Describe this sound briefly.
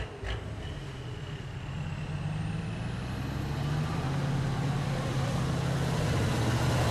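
Heavy off-road trial truck's engine running hard under load in mud.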